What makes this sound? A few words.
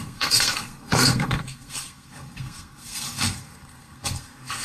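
handling noise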